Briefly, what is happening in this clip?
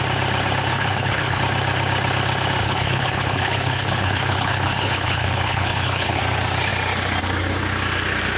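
2007 Mazda BT-50's 3.0-litre four-cylinder turbo diesel idling steadily. It is heard first close up under the open bonnet.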